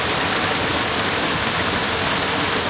Morphagene Waterfall Reel
The latest in our series of Noise Reels for the Morphagene, this is a collection of waterfall sounds captured with a Zoom H6 from a variety of locations along Skinny Dip Falls in western North Carolina.
The Splices on the Reel have been arranged in terms of intensity: starting with a tiny drip and ending with a massive roar.
Experiment and have fun!
Other Reels in our Noise series: